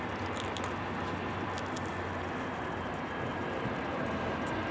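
Distant GE Dash-9 diesel locomotives approaching, a steady low rumble with a hiss over it.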